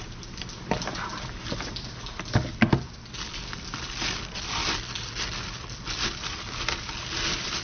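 A cardboard product box being opened and handled, with a few knocks in the first three seconds, then a clear plastic bag crinkling and rustling as the unit is pulled out of it.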